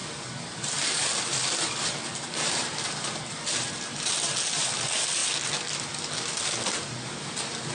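Rustling and crinkling of a mixed-silk mekhela chador set being picked up and handled, in a string of uneven bursts that starts about half a second in and stops near the end.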